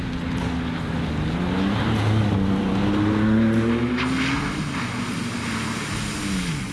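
Second-generation Ford Ranger Raptor's 3.0-litre twin-turbo V6 revving hard under off-road driving. The engine pitch climbs through the middle and drops sharply near the end, with a hiss of tyres throwing sand and water.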